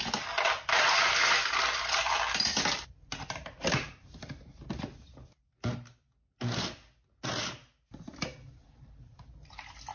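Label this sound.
blender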